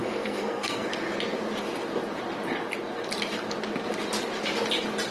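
Close-up mouth sounds of biting into and chewing a soft sub roll: soft, scattered wet clicks and squishes over a faint steady low hum.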